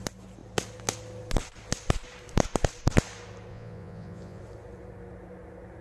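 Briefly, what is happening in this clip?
Firecrackers going off on pond ice.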